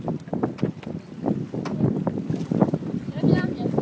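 People talking indistinctly over wind buffeting the microphone aboard a moving boat on open water.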